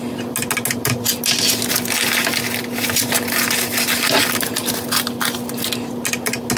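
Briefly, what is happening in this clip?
Paper banknotes being counted by hand: irregular crisp flicks, snaps and rustles of bills.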